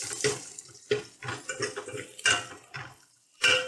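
Metal ladle scraping and knocking against an aluminium pot while stirring shallots, garlic and curry leaves frying in oil, the sizzle fading out over the first second. Near the end come two loud, ringing clanks of the ladle against the pot.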